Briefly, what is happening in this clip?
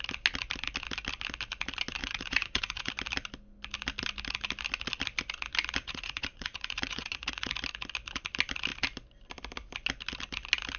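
Continuous fast typing on a CannonKeys Bakeneko60, a cast-aluminium 60% custom mechanical keyboard with an O-ring gasket mount and PBT keycaps.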